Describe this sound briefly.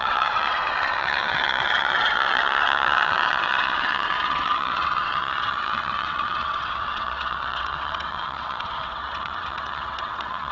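A model train, a diesel locomotive hauling coaches, running past on the track.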